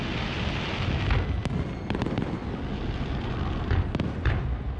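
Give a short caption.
Aerial fireworks shells bursting in a steady stream of booms and pops, with long stretches of dense crackling hiss between them.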